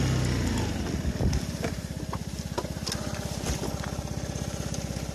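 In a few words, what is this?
scooter engine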